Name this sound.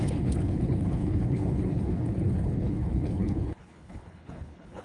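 airplane cabin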